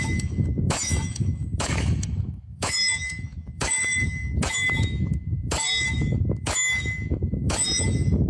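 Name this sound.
pistol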